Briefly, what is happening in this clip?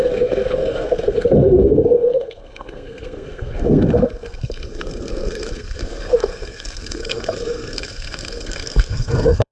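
Muffled, steady underwater wash of water picked up by a submerged camera, with a few low swells.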